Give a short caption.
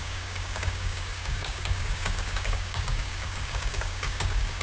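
Typing on a computer keyboard.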